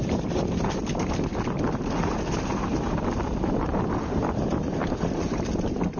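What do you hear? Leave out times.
Mountain bike rolling fast over a rough dirt trail, with wind buffeting the camera microphone. It makes a constant rumble full of small knocks and rattles from the bike jolting over the ground.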